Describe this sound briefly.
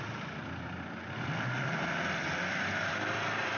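Land Rover Defender engine revving under load in mud, its pitch climbing and falling several times as the throttle is worked.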